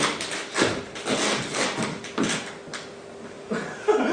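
Footsteps on a wooden stage floor: a few heavy steps about a second apart, followed by a brief voice near the end.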